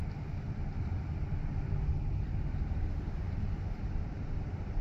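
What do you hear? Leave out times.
Low, steady rumble of an Ishizaki Kisen car ferry's diesel engines as it passes under way, mixed with wind buffeting the microphone.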